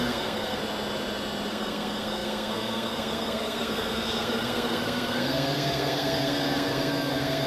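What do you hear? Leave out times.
Electric motor and propeller of an FPV model aircraft, heard from its onboard camera, running steadily with a whine over wind hiss.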